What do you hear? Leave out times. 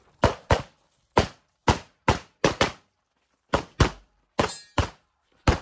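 Walther PDP Steel Frame 9mm pistol fired rapidly in a USPSA stage: about two dozen shots, mostly in quick pairs.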